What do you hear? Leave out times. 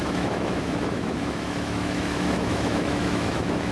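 Mud Buddy HDR 5000 50 hp surface-drive mud motor with a Stainless Works exhaust, turning a two-blade Backwaters Big Blade 10-pitch prop.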